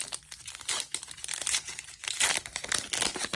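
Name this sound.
pack wrapper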